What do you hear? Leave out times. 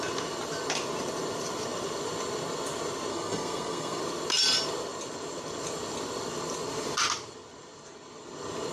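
Metal utensils clinking against an aluminium cooking pot.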